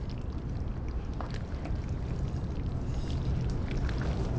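Spaghetti being tossed through thick tomato sauce in a pan with a spatula and ladle: wet squelching and slopping of noodles and sauce, with a few light clicks of the utensils against the pan.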